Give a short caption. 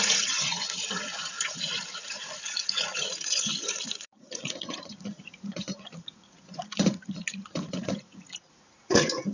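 Taro roots being washed by hand in water in a steel pot, sloshing and splashing.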